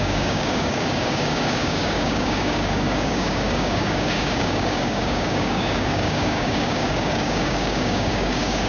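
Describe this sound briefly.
Girbau DRF duvet-cover feeder and the industrial laundry machinery around it running: a steady, loud mechanical rush and hum that never lets up.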